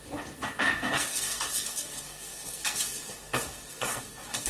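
Crockery and cutlery clinking as soup is served: a handful of scattered light knocks and clinks.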